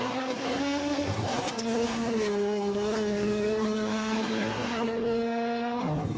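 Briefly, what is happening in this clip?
WRC Rally1 cars driven flat out on a rally stage, several in succession: their turbocharged four-cylinder engines rev up and drop back through quick gear changes as each car passes. The sound cuts abruptly from one car to the next several times.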